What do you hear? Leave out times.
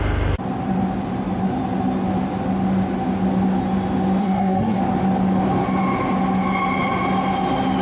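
Madrid Metro electric train pulling out of an underground station, its traction motor whine rising in pitch as it gathers speed over a low rumble. After a cut, a train running into the station with a steady hum and faint high wheel squeals.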